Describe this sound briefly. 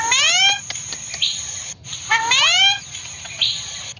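Rose-ringed parakeets calling.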